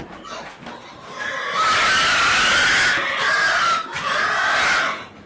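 Pigs squealing loudly inside a livestock truck: a long, shrill squeal starts about two seconds in, and another comes near the end.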